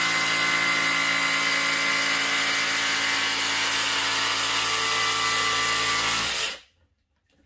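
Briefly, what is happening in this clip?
Ryobi 18V ONE+ cordless jigsaw sawing through a thin white board, the motor and blade running at a steady speed.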